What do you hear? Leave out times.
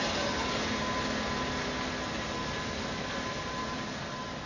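British Railways Class 10 diesel shunter passing at low speed with its engine running steadily, growing louder as it comes level and fading a little as the coaches roll past.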